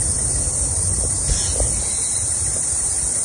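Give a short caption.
Bird calls outdoors in bushland.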